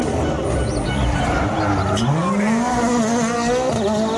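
Rally car engine revving hard as it drives past, its pitch climbing sharply a little past one and a half seconds in and then held high.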